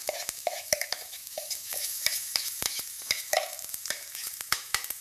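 Spiced oil frying in a pan as coarse lentil paste is tipped in: a steady high sizzle with many sharp, irregular pops from mustard seeds spitting in the hot oil. A spoon scrapes the paste out of a glass blender jug into the pan.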